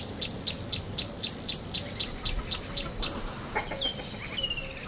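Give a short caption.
Birds and insects calling.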